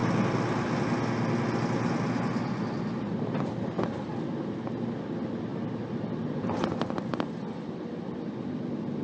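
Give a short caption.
Inside a 1990 Nissan Diesel RM bus (P-RM81G), its FE6 six-cylinder diesel and gearbox running hard under way with a whine, the bus noted for gear whine and high revving. The note rises slowly.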